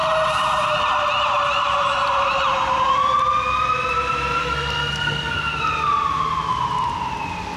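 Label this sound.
siren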